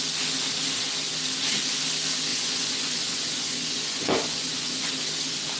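Steak, bell peppers and onions sizzling on a Blackstone electric griddle: a steady hiss that swells a little one to two seconds in. A single sharp click about four seconds in.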